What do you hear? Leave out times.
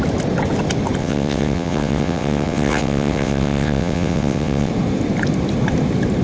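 Steady surf and wind rushing on the microphone.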